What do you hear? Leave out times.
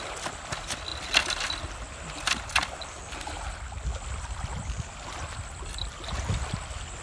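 Wind rumbling on the microphone.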